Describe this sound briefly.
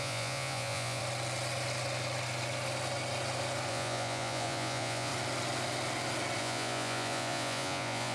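Diesel engines of International Harvester 4366 and 4166 four-wheel-drive tractors running steadily under load as they pull chisel plows through the soil.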